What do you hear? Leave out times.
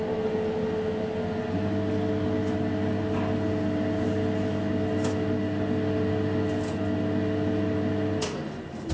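Hissmontering hydraulic elevator's pump unit running during a ride, a steady hum of several tones.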